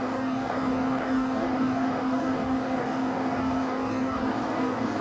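Dean Smith and Grace 1609 centre lathe running, a steady mechanical hum with one strong constant tone that holds at an even level.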